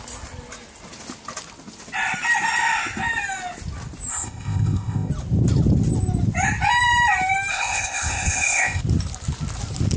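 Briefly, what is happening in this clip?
Roosters crowing several times.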